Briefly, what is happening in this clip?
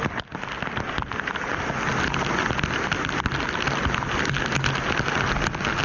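Steady roar of rushing water, a dense even noise, broken by a few abrupt cuts where the sound drops out and starts again.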